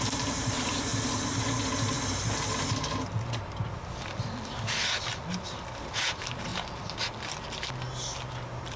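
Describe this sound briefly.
Hands rolling a gimbap in sheets of dried seaweed on a wooden cutting board, with soft rustling and small taps.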